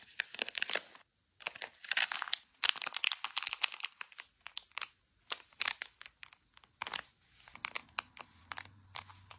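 Silver foil zip pouch crinkling as small wooden sticks are slid into it and it is handled, in a run of short crinkles and light clicks. The crinkling is densest from about one to three and a half seconds in, then comes in sparser bursts.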